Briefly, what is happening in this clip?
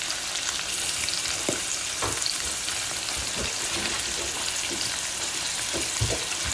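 Chunks of pork and green beans frying in a wok, with a few scrapes and knocks of a spatula against the pan.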